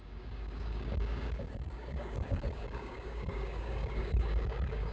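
Hino 500 truck's diesel engine running, heard from inside the cab, with a low rumble and knocks and rattles as it drives over a rough dirt road. It fades in over the first moment.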